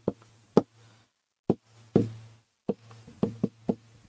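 Marker tapping against a whiteboard while writing: a string of quick, irregular taps with brief pauses.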